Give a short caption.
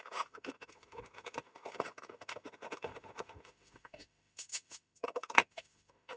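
Hands working with a wooden tray and a metal-bar frame clamp: intermittent clicks, knocks and scraping as the clamp is fitted around the tray and its screw handle tightened.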